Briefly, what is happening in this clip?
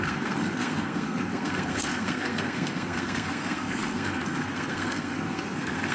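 Close-up eating sounds: chewing and scattered soft mouth and finger clicks as roast chicken and rice are eaten by hand, over a steady background hum.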